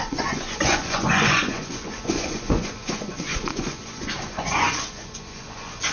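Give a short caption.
Two dogs play-fighting.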